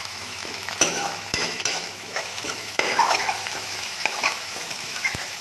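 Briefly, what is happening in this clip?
Metal spoon scraping and stirring in a metal kadai as potatoes, onion and a freshly added egg fry and sizzle, with a few sharp knocks of the spoon against the pan.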